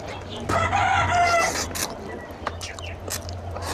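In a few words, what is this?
chicken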